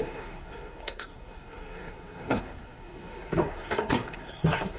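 Footsteps going down a stairway littered with loose paint and plaster flakes: a few separate steps and scuffs, with a sharp double click about a second in and a quick cluster of steps near the end.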